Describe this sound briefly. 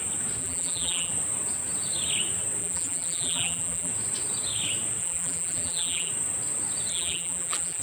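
Steady high-pitched insect drone.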